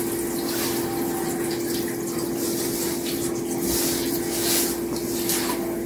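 Tap water running steadily, with a constant low hum, under faint rustling and squishing of a hand working flour and water into dough in a stainless steel bowl.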